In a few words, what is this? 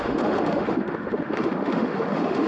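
gunshot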